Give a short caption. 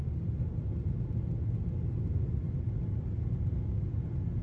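A Boeing 777-300ER's GE90-115B turbofans at takeoff thrust, heard inside the cabin near the wing. A loud, steady, deep rumble with a faint steady whine above it carries through the takeoff run and into the initial climb after liftoff.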